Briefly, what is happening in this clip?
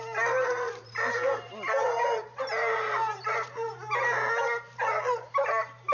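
Many kennelled hounds barking and baying together, overlapping calls with hardly a break.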